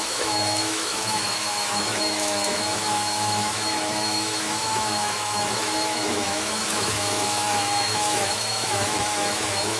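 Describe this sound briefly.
Upright bagless vacuum cleaner running steadily on a hardwood floor: a constant motor drone with a thin, high whine over it.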